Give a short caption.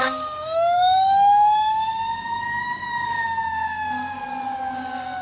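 A 2014 Pierce Arrow XT fire engine's Federal Q mechanical siren winding up from low to a high wail.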